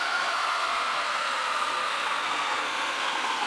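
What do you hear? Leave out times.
Chassis dyno roller and the car's tyres and driveline spinning down after a power pull: a steady loud whirring with a whine that falls slowly in pitch as it coasts down.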